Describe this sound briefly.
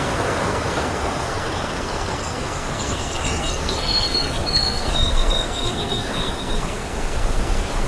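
Marsh and pond ambience: a steady rushing hiss with small birds chirping and whistling throughout.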